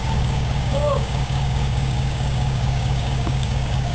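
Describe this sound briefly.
Mitsubishi Celeste 1.6-litre four-cylinder engine on twin Dellorto twin-barrel carburettors, breathing through an open exhaust with a Remus muffler. It idles steadily.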